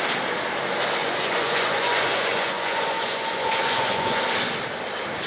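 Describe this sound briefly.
Airbus A330-200 twin-engine jetliner on final approach with its landing gear down: a steady jet engine rumble with a faint high whine running through it.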